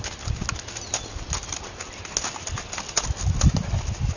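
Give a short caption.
Hoofbeats of a gaited horse ridden bareback across a grass field.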